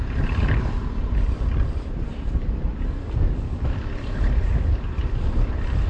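Wind buffeting the camera microphone: a loud, unsteady low rumble with a hiss over it.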